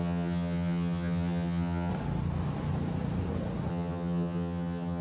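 A motor engine running steadily: a continuous low hum, like a vehicle idling or passing slowly on the road, with a few faint clicks on top.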